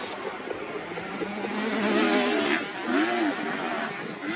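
Motocross bike engines revving on the track, the pitch rising and falling over and over with throttle and gear changes. The engines get louder about two seconds in.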